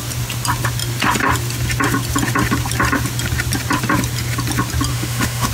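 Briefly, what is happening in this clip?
Damp sponge dabbed against a stretched canvas on an easel.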